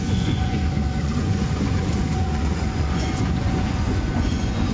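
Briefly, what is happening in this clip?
Diesel locomotive engine rumbling as it hauls a passenger train past.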